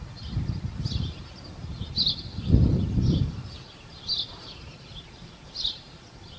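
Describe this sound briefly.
Small birds chirping, short high calls repeating throughout, over bouts of low rumble.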